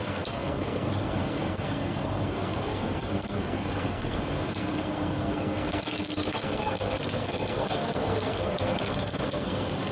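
Sabudana vadas deep-frying in hot oil over a medium flame: a steady bubbling sizzle with scattered crackles, growing louder and busier for a second or so about five and a half seconds in.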